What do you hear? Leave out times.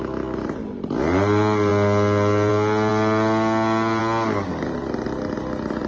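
Zenoah G62 single-cylinder two-stroke gasoline engine in a large RC model airplane, running through a custom straight pipe. It idles steadily.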